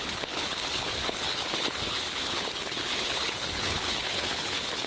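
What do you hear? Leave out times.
Heavy rain falling steadily.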